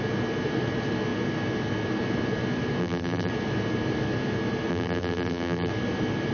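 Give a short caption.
Steady whooshing machine drone with a constant high-pitched whine, like a fan or blower running.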